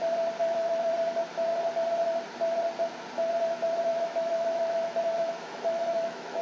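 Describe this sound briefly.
Morse code (CW) from a shortwave amateur radio transceiver on the 17-metre band: one steady tone keyed on and off in dots and dashes over a constant hiss of band noise, part of a two-way CW contact.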